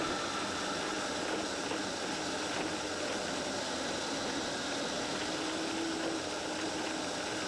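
Kyosho Trail King 1/12 RC tracked snow vehicle running through snow, heard from its onboard camera: a steady, noisy whirr of the electric motor, gears and tracks, with a faint whine that rises slightly around the middle.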